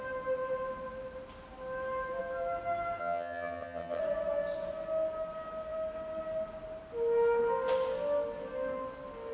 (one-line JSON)
{"title": "Rijeka, ChakraMan, PassageUnderStreet", "description": "Street Player between trips", "latitude": "45.33", "longitude": "14.44", "altitude": "9", "timezone": "Europe/Berlin"}